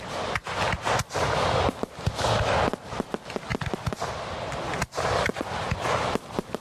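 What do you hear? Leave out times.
Fireworks display fired at close range: a continuous rushing hiss with many sharp bangs and cracks going off in rapid, irregular succession.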